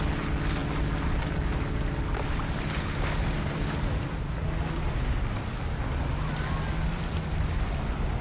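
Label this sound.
boat engine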